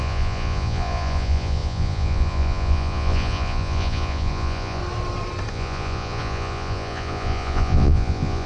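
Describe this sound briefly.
Golf cart driving along at low speed: a steady motor whine whose tones drift slowly up and down, over a constant low rumble.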